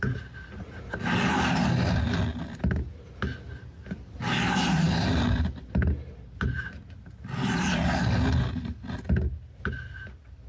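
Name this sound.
knife sharpening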